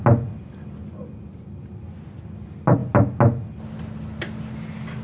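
Knocking on a door: two knocks at the start, then three quick knocks about three seconds in.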